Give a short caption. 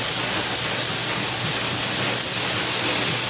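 Pencil-painting machine running: a steady hiss with an even low hum underneath.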